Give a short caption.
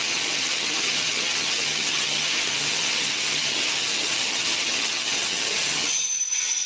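Saw-blade motors of a double-head mitre cutting saw running steadily, a loud even rushing machine noise.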